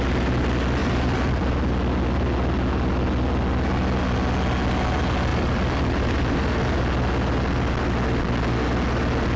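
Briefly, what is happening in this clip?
Compact tractor's engine running steadily under load while mowing grass: a loud, constant drone with no change in pace.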